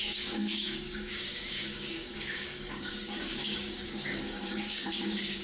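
Overhead shower running, its spray splashing onto a person's head and shoulders, with uneven spurts of louder splashing.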